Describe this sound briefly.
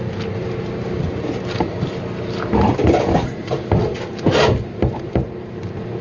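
Gloved hands handling and pressing fiberglass cloth against a fiberglass hull, making scattered small taps, rubs and knocks.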